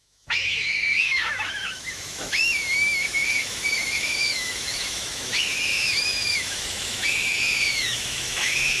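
Whistling: after about a second of silence, a string of short wavering whistled notes, each falling off at its end, over a faint steady hiss.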